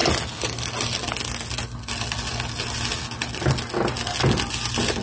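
Aluminium foil crinkling and rustling as a foil-lined baking pan is handled, in irregular small crackles, over a faint steady low hum.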